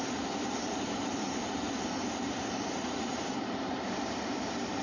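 Airbrush spraying lacquer paint at a heavy flow: a steady hiss of compressed air, mixed with the steady rush of the spray booth's extractor fan.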